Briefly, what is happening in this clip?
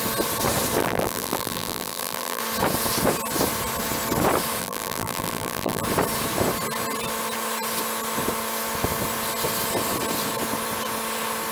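Sandblasting gun spraying abrasive onto the steel of a 1966 Mustang part: a steady hiss of air and grit with irregular short bursts.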